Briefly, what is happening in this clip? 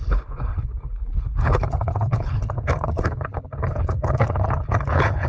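Muffled underwater sound heard through a camera housing on a spear: a steady low water rumble.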